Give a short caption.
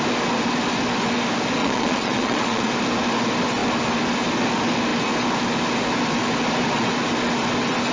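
Loud, steady noise with a constant low hum and a higher whine and no speech, from an old recording of very poor sound quality.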